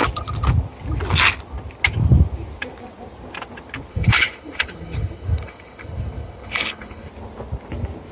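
Handling noises of a shotgun: rustling and small clicks, with one sharp, loud snap about halfway through.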